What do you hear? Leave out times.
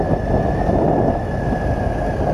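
Triumph Tiger 800's three-cylinder engine running steadily as the motorcycle rides a rough dirt track, over a dense steady rumble.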